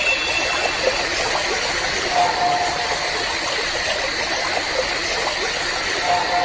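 Steady, even hiss of water ambience, like rain on a pond, with two faint short tones about two and six seconds in.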